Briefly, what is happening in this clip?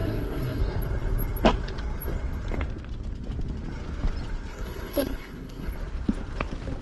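Riding noise of a Kona Rove LTD gravel bike on 47 mm WTB Byway tyres: steady wind and tyre rumble on the action camera's microphone.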